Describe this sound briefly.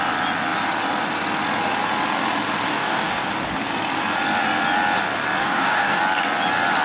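A distant engine hums steadily, its pitch wavering slightly, over a steady background hiss.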